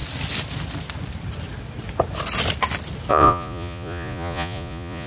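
Small campfire of twigs and birch bark crackling, with a few scattered sharp cracks, the loudest about halfway through.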